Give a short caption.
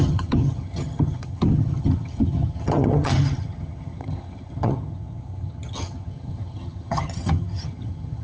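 Irregular hollow knocks and thuds on OSB roof sheathing laid over wooden trusses, a dozen or so impacts at uneven intervals, over a steady low rumble.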